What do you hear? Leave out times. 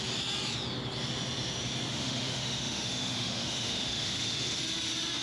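Parrot Anafi quadcopter's propellers whining in flight, the pitch sliding up and down as it manoeuvres.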